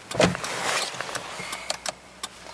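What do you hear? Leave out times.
Scattered clicks and knocks of buttons being pressed in a 2004 Hyundai Elantra's cabin.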